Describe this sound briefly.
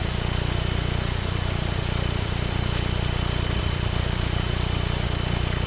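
Loud, unchanging electrical buzz and hiss: a steady low hum with a thin high whine over it and no voice coming through, the sign of a recording fault drowning out the audio.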